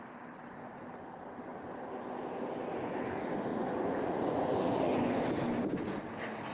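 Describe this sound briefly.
Street traffic.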